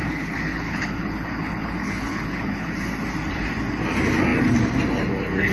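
Oxygen and fuel-gas glassworking bench torch burning with a steady rushing flame, with a louder low rumble for a moment about four and a half seconds in.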